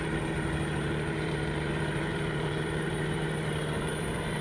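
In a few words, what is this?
boat engine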